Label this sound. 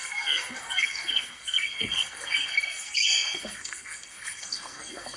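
bird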